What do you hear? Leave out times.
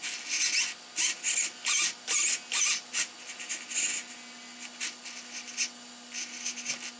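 Steering servo of a Feiyue FY06 RC truck whining in short, repeated bursts as the front wheels are steered back and forth from the transmitter.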